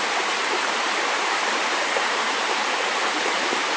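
Shallow stream running over mossy rocks: a steady rush of flowing water.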